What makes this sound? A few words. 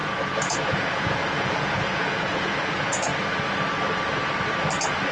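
computer mouse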